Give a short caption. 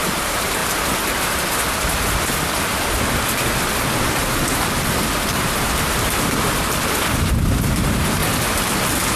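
Steady heavy rain with thunder.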